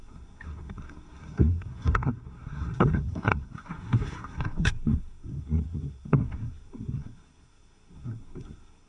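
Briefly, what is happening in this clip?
Sea kayak being paddled: irregular splashes and knocks from the paddle in the water and against the hull.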